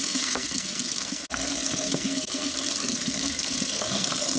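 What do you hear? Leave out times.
A steady stream of tap water pouring and splashing into a copper pot full of water, as leafy greens are swished and rinsed by hand in it.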